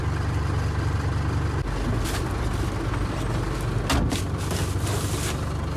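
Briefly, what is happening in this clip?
Unimog diesel engine idling steadily, heard from inside the cab.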